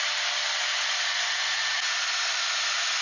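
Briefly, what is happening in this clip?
Workshop power machinery running.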